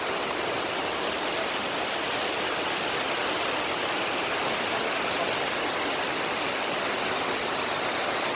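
Mountain stream rushing over rocks in whitewater rapids: a steady, even rush of water.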